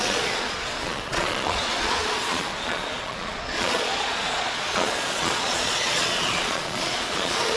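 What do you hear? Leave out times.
1/8-scale electric RC truggies racing, a steady rush of motor and tyre noise broken by a few sharp knocks.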